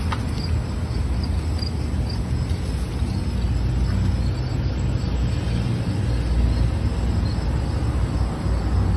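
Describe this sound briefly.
Crickets chirping in a steady, rhythmic high pulse.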